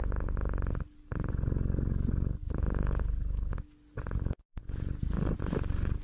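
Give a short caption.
Domestic cat purring close up.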